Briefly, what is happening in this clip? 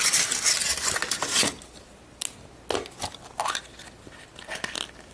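Surprise egg's wrapper being torn open and crinkled by hand.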